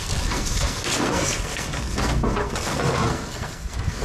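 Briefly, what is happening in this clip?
Corrugated tin sheets and boards being lifted and flipped over in a pile: irregular metallic clanks, knocks and scrapes, with rustling.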